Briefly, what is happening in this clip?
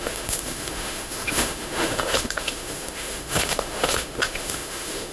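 Irregular sharp clicks and scraping from digging through soil and debris, with a few short high beeps from an XP Deus metal detector.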